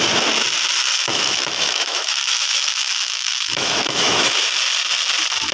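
Aerial fireworks bursting overhead: a dense, continuous crackle of sparks, with several low booms spread through it.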